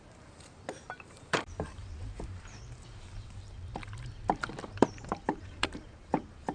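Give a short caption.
Cleavers chopping raw chicken legs on round wooden chopping blocks.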